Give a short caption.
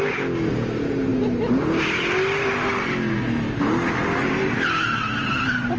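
Car doing a burnout: the engine revs up and down over and over while the tires squeal in three bursts.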